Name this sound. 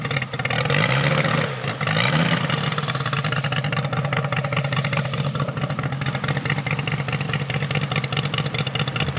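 model aircraft engine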